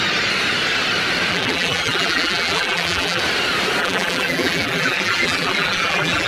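A huge flock of gulls calling all at once: a loud, dense, unbroken clamour of overlapping high cries.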